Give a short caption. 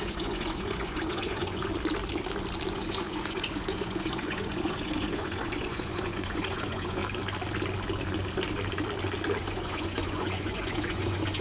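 Dolphin statue fountain splashing steadily into a garden pond, with a low steady hum underneath.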